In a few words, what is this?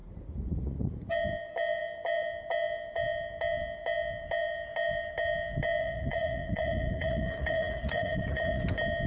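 crossing bell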